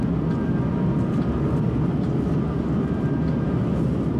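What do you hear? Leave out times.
Steady cabin noise of an Airbus A330 airliner climbing after take-off, heard from a window seat: a loud, even rumble of engines and airflow, heaviest in the low range, with faint thin tones above it.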